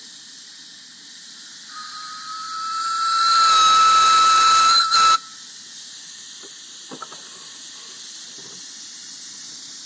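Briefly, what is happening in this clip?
Live-steam 5-inch-gauge C2 Atlantic model locomotive: steady steam hissing.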